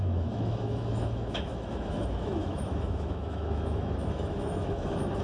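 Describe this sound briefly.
Interior of a New Flyer XN40 natural-gas bus under way: a steady low drone from its Cummins Westport L9N engine over road noise.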